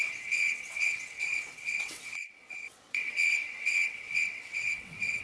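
An insect chirping in a steady, even rhythm, about three high-pitched chirps a second. The chirping breaks off for a moment near the middle, then carries on.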